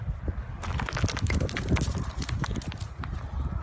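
Footsteps scuffing and crunching on loose rock and gravel during a downhill scramble, a quick irregular run of clicks and scrapes that thickens about a second in, over a low rumble.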